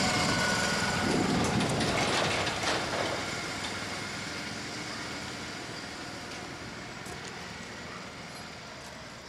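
Train running on the rails, its rumble loudest at first and fading steadily, with a few knocks about one and a half to two and a half seconds in and a sharp click near the end.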